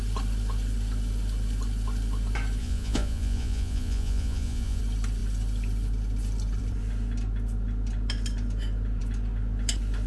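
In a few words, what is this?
pouring water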